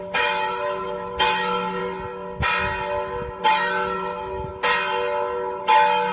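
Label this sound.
church bell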